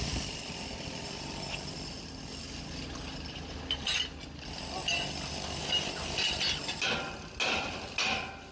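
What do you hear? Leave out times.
Sharp metal-on-metal strikes.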